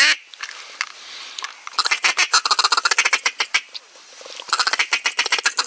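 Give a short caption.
Mallard-style duck call blown by a hunter.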